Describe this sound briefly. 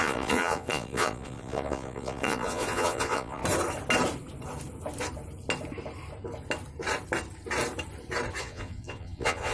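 Steel spatula scraping and clinking against a metal kadhai while stirring thick tomato masala.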